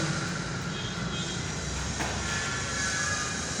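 A steady low hum with an even hiss of room background noise, while a marker writes faintly on a whiteboard, with one light tap about two seconds in.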